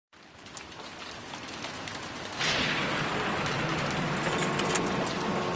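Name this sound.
rain and horns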